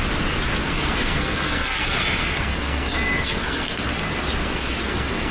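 Outdoor park ambience: small birds giving short, high chirps and a few thin whistles over a steady rush of wind. There is a brief rustle about two seconds in and another near the end.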